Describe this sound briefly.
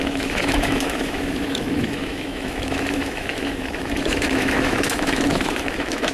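Mountain bike riding down a dirt singletrack: tyres rolling over the dirt and the bike rattling, with sharp knocks over bumps a few times, over a steady buzz.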